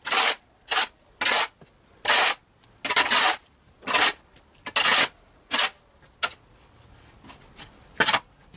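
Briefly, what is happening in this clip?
A shovel blade scraping loose soil across concrete paving slabs.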